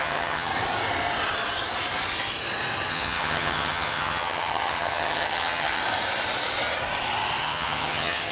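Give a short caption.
Spray foam gun hissing: a couple of short purge blasts into a bucket.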